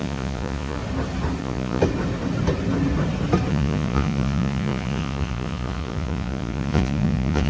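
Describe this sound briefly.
Railway passenger coaches rolling past, wheels rumbling with occasional clicks over rail joints.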